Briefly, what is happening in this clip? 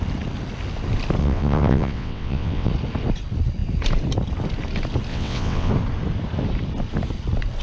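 Wind rushing over a chest-mounted action camera's microphone during a fast mountain bike descent, as a low steady rumble, with the tyres running over packed dirt and frequent short clicks and rattles from the Trek Slash full-suspension bike jolting over bumps.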